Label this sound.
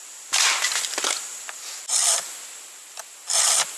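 axe, chainsaw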